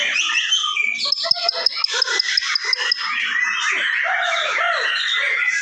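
Several caged white-rumped shamas singing at once: a dense, overlapping chorus of whistles, chirps and runs of rapid repeated high notes.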